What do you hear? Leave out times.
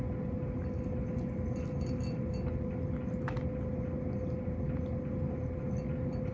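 A domestic cat crunching dry kibble from a bowl, with scattered small crisp clicks of chewing over a steady faint hum.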